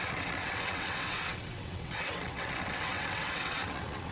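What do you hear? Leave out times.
Chrysler industrial 218 flathead six in a Worthington tractor running on its first start in decades, kept going on fuel poured into the carburetor.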